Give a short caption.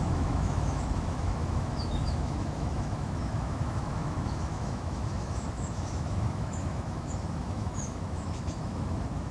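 Garden ambience: a steady low background hum with faint, short, high bird chirps scattered throughout.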